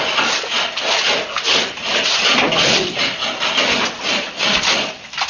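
Bore pipe being worked up and down by hand in a water-filled borehole, with muddy slurry sloshing and splashing around it and a rough, repeated scraping and rubbing in uneven strokes.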